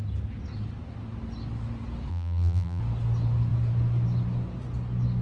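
A low, steady mechanical hum that grows louder about two and a half seconds in. Small birds chirp faintly now and then over it.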